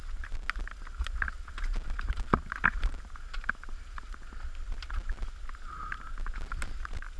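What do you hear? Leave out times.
Mountain bike descending a wet dirt trail, heard from a camera riding on it: steady wind rumble on the microphone and tyre noise over mud, broken by frequent sharp clicks and knocks as the bike rattles over rocks and ruts.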